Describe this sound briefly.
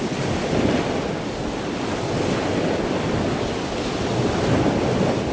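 Ocean surf: waves washing in and out.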